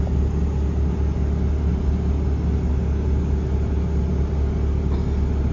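Car moving slowly, heard from inside the cabin: a steady low engine and road rumble with no changes.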